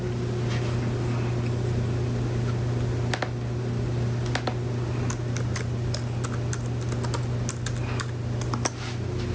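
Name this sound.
laptop keyboard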